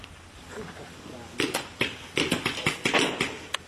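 Paintball markers firing: sharp pops in quick irregular volleys, about a dozen after a lull of a second or so, with a single pop at the very start.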